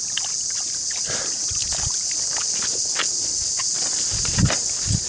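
Insect chorus making a steady high buzz, with scattered light clicks and knocks, the loudest a dull thump about four and a half seconds in.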